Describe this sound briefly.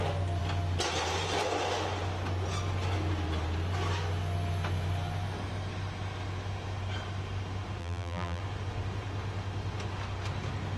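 Liebherr R956 demolition excavator with scrap shears working steel girders: its diesel engine runs with a steady low drone and a faint hydraulic whine.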